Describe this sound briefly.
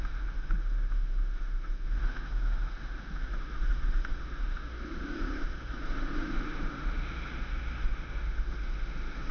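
Dirt bike engine running as it is ridden over a rough trail, its pitch rising again and again as the throttle is opened, over a constant low rumble.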